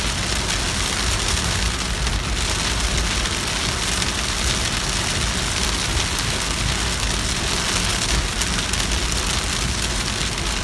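Rain pattering on a car's windshield and roof, heard from inside the cabin, over the steady low rumble of the car driving on a wet road.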